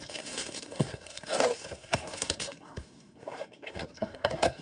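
Plastic shrink wrap on a Bowman trading-card mega box crinkling and tearing as it is stripped off by hand, with irregular crackling and small knocks from handling the cardboard box.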